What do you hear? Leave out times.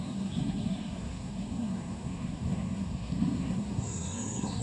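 European badgers scuffling on their sett.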